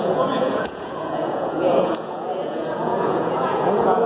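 Indistinct voices echoing in a large hall, with a few sharp clicks of table tennis balls bouncing.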